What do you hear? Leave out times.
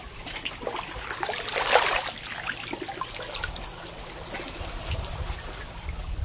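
Small sea waves washing and trickling over a rocky shore.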